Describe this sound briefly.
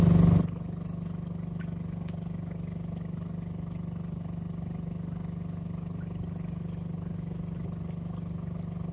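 Boat motor running steadily at an even pitch.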